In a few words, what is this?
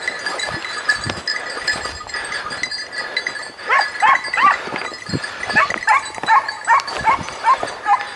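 dog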